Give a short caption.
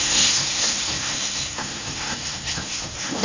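Metal spatula stirring and scraping mutton masala in a steel kadai, with frying sizzle.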